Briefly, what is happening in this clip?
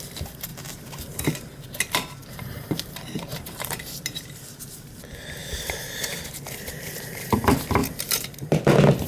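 Metal clinks and rattles from handling the sheet-metal electrical junction box and wiring under a dishwasher, with scattered sharp clicks.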